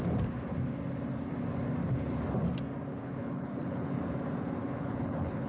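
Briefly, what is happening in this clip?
Car travelling at freeway speed, heard from inside: steady tyre and road noise with a low engine drone.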